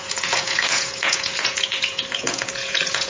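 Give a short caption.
Potato and wheat-flour cutlets shallow-frying in hot oil in a nonstick pan, sizzling with a steady stream of small crackles and pops, as steel spoons turn them over.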